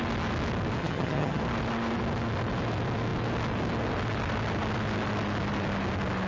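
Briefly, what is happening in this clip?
Kawasaki ZX-6R's inline-four engine running at speed under heavy wind rush on the microphone.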